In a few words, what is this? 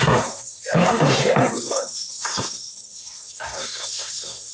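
water tap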